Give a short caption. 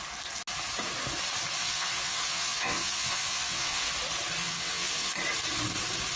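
Grated beetroot, carrot and onion frying in oil in a pan, sizzling steadily while being stirred with a wooden spatula.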